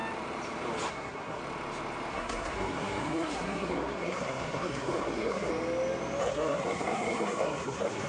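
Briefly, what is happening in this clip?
Alexander Dennis Enviro400 double-decker bus heard from inside the lower deck, pulling along and accelerating: its engine and drivetrain climb in pitch.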